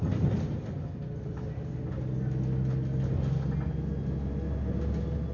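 Interior of a moving MAZ-105 articulated city bus: the diesel engine drones steadily under road noise and light rattles. The engine note grows fuller about one and a half seconds in and drops away near the end.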